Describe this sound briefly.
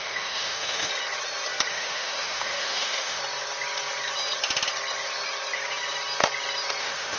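A small power tool running steadily.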